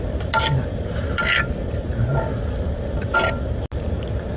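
Metal tongs clicking and scraping against a cast iron griddle pan while pieces of sea eel are stirred and turned: three sharp clicks with a short metallic ring. Under them is a steady low background noise.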